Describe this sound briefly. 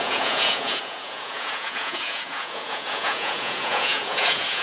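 Aerosol cleaner spraying in short hisses.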